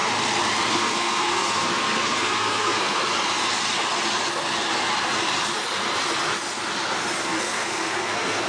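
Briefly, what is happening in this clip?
Babaranjang coal train's loaded hopper wagons rolling past at close range: a loud, steady rush of steel wheels on the rails.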